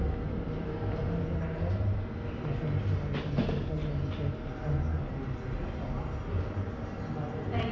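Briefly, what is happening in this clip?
Milan Metro train rumbling through an underground station.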